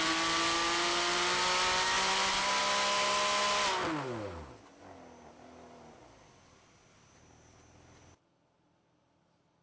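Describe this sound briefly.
Ferrari 599 GTB's naturally aspirated 6.0-litre V12, on factory exhaust, running on a chassis dyno. It revs up and drops back several times as it is taken up through the gears.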